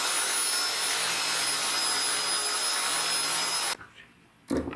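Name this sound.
buffing wheel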